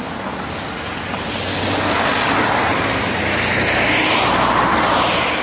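A car approaching slowly and drawing up, its tyre and engine noise swelling to a peak about four to five seconds in and then easing.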